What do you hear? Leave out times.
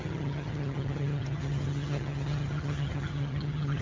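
A steady low hum and hiss, with a few faint clicks from steel toenail nippers cutting at the edge of a big toenail.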